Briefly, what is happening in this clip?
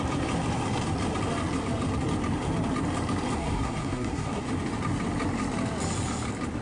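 Outboard motor idling steadily.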